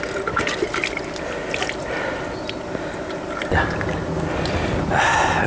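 Water trickling steadily from a stone fountain's spout and splashing below it, with a few small clicks and a low thud about three and a half seconds in.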